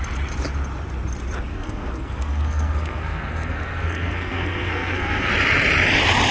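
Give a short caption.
Road traffic on a city street: a steady low rumble of passing cars.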